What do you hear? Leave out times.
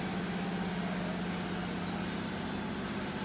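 Workshop machinery running with a steady hum under a constant hiss.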